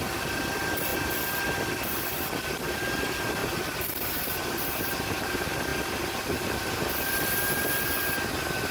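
Carbureted 5.3 L LS V8 idling lean while carb cleaner is sprayed at the Holley 650 carburetor in three short hissing bursts. The idle picks up when the spray reaches the driver's-side throttle shaft, the sign of a vacuum leak through the worn throttle shaft bore.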